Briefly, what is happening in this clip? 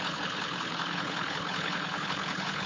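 1997 Ford F-350's 7.3-litre Power Stroke turbo-diesel V8 idling steadily.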